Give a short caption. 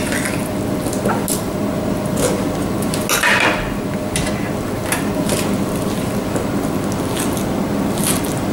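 Spoon clicking and scraping against a glass dish and a pepper as raw ground beef is scooped and packed into a long pepper, with soft squishes of meat: a handful of short, separate knocks and scrapes.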